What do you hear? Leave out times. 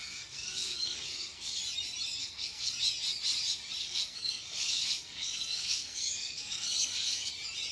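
Wild lorikeets and other wild birds chattering in a dense, continuous high-pitched chorus.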